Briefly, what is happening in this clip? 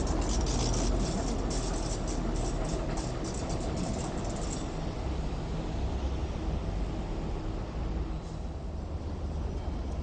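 MTR Light Rail train passing close by on its track.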